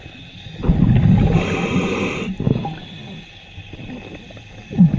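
Scuba diver breathing through a regulator: a burst of exhaled bubbles rumbles and gurgles about a second in, with the regulator's hiss in the middle of it. After a quieter stretch, the next breath starts near the end.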